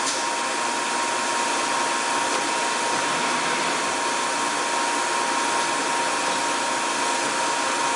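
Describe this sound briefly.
Matsuura MAM-600HF-PC-2 CNC horizontal machining center running under power as its pallet changer swaps and turns the pallets.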